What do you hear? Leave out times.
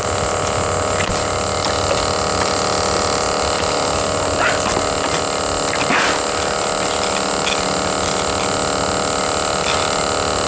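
Steady hum made of several held tones, with a few faint sharp clicks and knocks.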